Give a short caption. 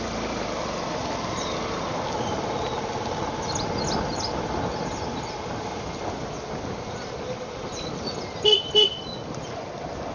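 Scooter and motorcycle engines running steadily as a small convoy rides slowly along a lane.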